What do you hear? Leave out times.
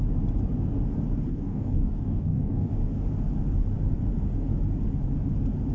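Car driving, heard from inside the cabin: a steady low road and engine rumble.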